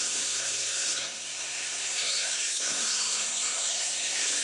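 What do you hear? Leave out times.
A power tool cutting through damaged metal on a dump truck part. It runs loud and steady, its pitch sagging and recovering as it bears into the cut.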